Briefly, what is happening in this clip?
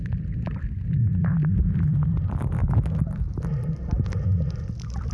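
Muffled underwater sound through a camera's waterproof housing: a steady low rumble of moving water with scattered crackling clicks.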